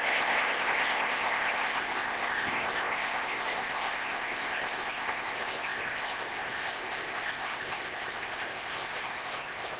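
An auditorium audience applauding steadily at the close of a lecture.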